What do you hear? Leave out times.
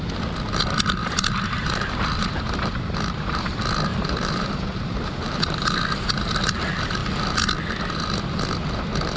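Bicycle race ambience: a pack of racing bicycles circulating on the track, heard as a steady, loud rumbling noise with scattered sharp clicks.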